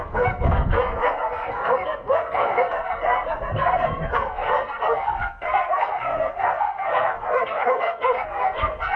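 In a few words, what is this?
dogs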